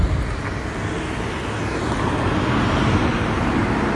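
Steady low outdoor rumble with wind buffeting the microphone, a brief bump just after the start, and a broader rushing noise that swells through the second half.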